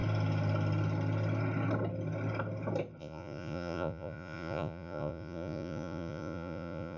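Takeuchi TB135 mini excavator's diesel engine running hard under hydraulic load as the bucket is pressed into mud to lever the stuck machine out. The engine eases off about two and a half seconds in, and a few sharp clunks from the arm and bucket come in the middle, then it runs on more quietly with a thin hydraulic whine.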